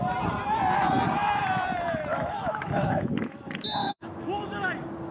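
Several voices yelling together on a soccer field, loudest about half a second in as a shot goes at goal. The yelling breaks off abruptly about three and a half seconds in, followed by quieter scattered calls over a steady low hum.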